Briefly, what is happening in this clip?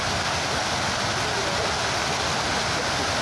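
Water from a large tiered fountain's jets spraying and splashing into its basins: a steady, even rush of falling water.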